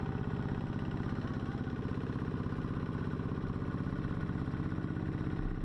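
Kubota ZT155 walking tractor's single-cylinder diesel engine running steadily with a fast, even beat of firing strokes, under load as it hauls a rice-laden trailer stuck in mud.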